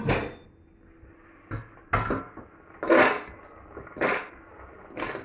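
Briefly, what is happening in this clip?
Diced vegetables being scooped and scraped off a wooden chopping board by hand.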